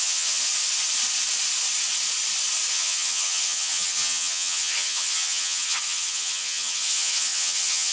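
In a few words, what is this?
frying food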